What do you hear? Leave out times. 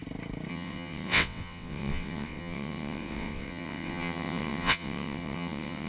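Dirt bike engine running steadily at low revs while the bike is ridden over a rocky wooded trail.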